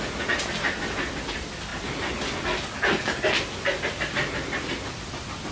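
Finnish Spitz dog panting and sniffing, faint and irregular, with a cluster of louder short sounds about three seconds in.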